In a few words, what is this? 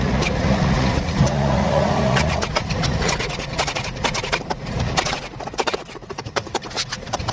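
engine, hammer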